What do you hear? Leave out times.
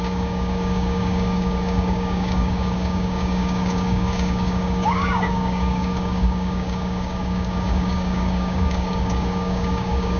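Steady cabin noise of a Bombardier CRJ700 jet taxiing, its rear-mounted General Electric CF34 turbofans giving a low rumble with a steady hum and a few steady tones.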